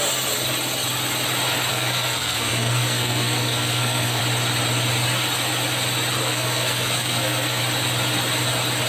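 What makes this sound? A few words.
engine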